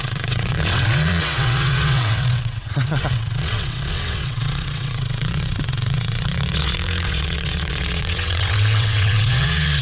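Dirt bike engine revving hard, its pitch climbing and dropping again and again as the rider accelerates and shifts. It is loudest about a second in and again near the end.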